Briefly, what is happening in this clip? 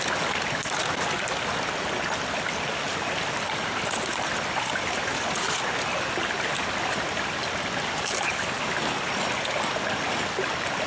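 Creek water running steadily, with a few scattered sharp clicks and small rustles.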